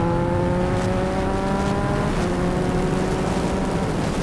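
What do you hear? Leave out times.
Kawasaki Z900's inline-four with an SC-Project aftermarket exhaust accelerating hard through the gears, its pitch climbing steadily.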